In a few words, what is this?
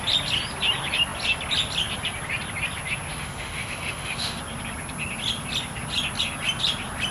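songbird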